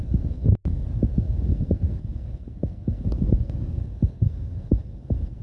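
Low rumbling with irregular soft thumps throughout, and one loud, sharp knock about half a second in.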